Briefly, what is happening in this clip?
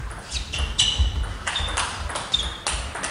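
Table tennis rally: the celluloid ball clicking faintly off the bats and table several times, some hits with a short high ping, over a low hall rumble.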